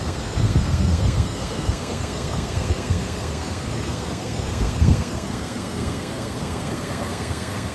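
Waterfall rushing steadily: an even hiss of falling water. A couple of brief low rumbles come about one and five seconds in.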